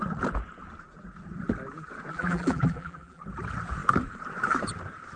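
Water slapping and splashing against the hull of a small fishing boat, with irregular knocks, and wind on the microphone.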